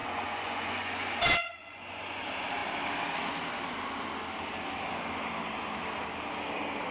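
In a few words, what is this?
train horn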